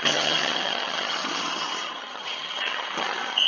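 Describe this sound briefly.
Echoing ice-rink practice noise.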